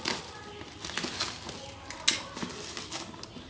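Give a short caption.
Clear plastic film wrapping being peeled and crumpled off a cardboard box by hand, in irregular crinkling rustles.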